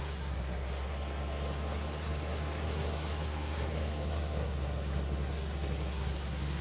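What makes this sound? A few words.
engine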